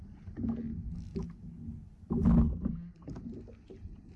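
Water slapping against a plastic kayak hull, mixed with knocks and rubbing from handling the rod and gear. The loudest is a thump about two and a half seconds in.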